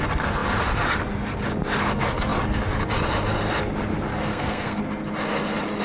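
Paper towel wiping and scrubbing a greasy engine oil pan coated in degreaser: a run of irregular rubbing strokes. A steady low hum sits underneath.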